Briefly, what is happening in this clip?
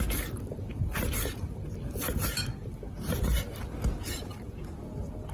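Kitchen knife slicing octopus into thin pieces.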